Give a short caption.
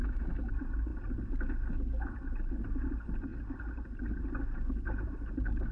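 Steady wind noise on a kayak-mounted camera's microphone, with small water slaps and lapping against the plastic hull of a drifting sit-on-top kayak.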